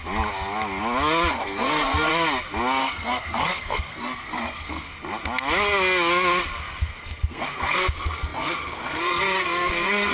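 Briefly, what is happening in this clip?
Two-stroke dirt bike engine ridden hard, its pitch climbing sharply under throttle and dropping back with each gear change or roll-off, over and over. A couple of sharp knocks come later on.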